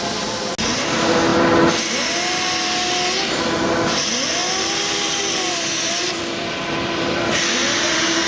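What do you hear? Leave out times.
Pneumatic die grinder and disc sander working the surface of a bronze sculpture: a loud air hiss with a whine that dips and rises in pitch as the tool bears on the metal.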